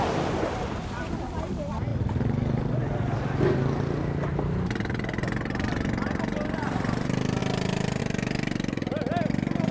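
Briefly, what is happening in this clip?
Surf washing up on a sandy beach.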